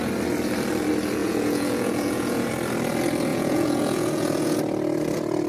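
Small 6.5 hp longtail (ketinting) engines of 4-metre racing boats running flat out, a steady engine note that holds throughout; a high hiss drops away about five seconds in.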